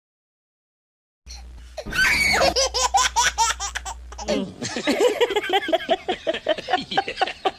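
Dead silence for about a second and a half, then human laughter in quick, repeated ha-ha bursts that carry on to the end.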